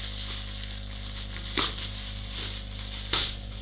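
Plastic courier bag rustling and crinkling as it is handled and opened, with two sharper crackles about two seconds and three and a half seconds in.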